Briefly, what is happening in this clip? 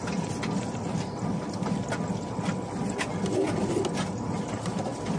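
Small foam paint roller worked over a glass aquarium's frame: soft rolling and scattered light clicks and taps.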